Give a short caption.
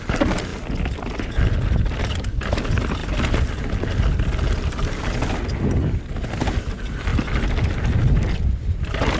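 Mountain bike riding fast down a dirt and rock forest trail: wind buffeting the microphone, tyres rolling over dirt and leaves, and frequent rattling knocks from the bike over rocks and roots.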